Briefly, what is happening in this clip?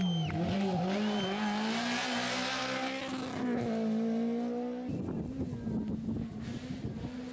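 Rally car engine revving hard through tight bends, its pitch climbing and dropping again and again as the driver accelerates, lifts and changes gear.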